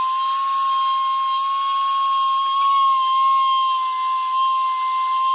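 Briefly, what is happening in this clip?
Small handheld electric cutting tool running with a steady high-pitched whine, its pitch wavering slightly, as it cuts through the sidewall of a studded winter tyre.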